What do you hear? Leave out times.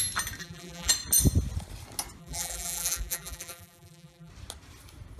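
Metal clinks, clicks and scrapes of Honda C100 rear shock parts (steel coil spring, sheathing tubes, damper rod and mount) being pulled apart, handled and set down on paper towel over concrete. Irregular.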